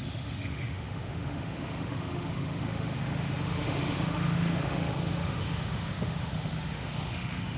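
A steady low engine rumble with a few faint short chirps, one about half a second in and another near the end.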